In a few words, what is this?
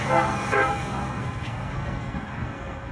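train horn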